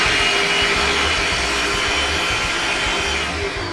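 Ninja food processor motor running on its dough setting, blending dry flour, salt and oil in the jar. It runs steadily, then winds down toward the end.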